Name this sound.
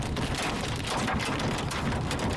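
rain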